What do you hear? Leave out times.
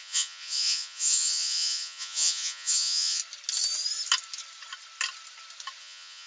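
A cloth wiping glazed kitchen wall tiles in quick rubbing strokes, about five of them, each with a high rising squeak.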